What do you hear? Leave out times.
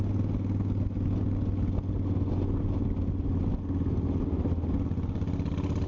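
Motorcycle engine running steadily at cruising speed, heard from the rider's seat.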